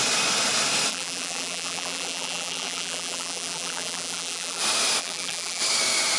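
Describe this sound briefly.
Mitsubishi F-2's General Electric F110 turbofan running loudly on the ground during an engine run-up. A steady jet rush carries a high whine that slowly falls and rises in pitch several times as the engine speed changes.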